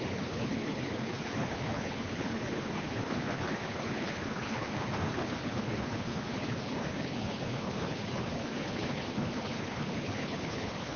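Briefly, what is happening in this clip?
River water spilling over a stepped stone weir and rushing across the rocks below: a loud, steady rush of falling water.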